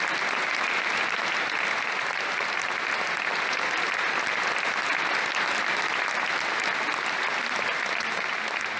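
Large theatre audience applauding steadily, a dense crowd clapping during a curtain call.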